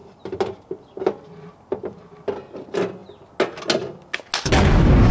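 A run of short, sharp clicks and knocks, followed about four and a half seconds in by a sharp crack and then a loud, deep rush of noise that holds.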